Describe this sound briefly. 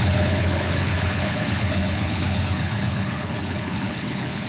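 Freight cars rolling past on steel wheels: a steady rumble with fast clattering over the rails that slowly grows quieter.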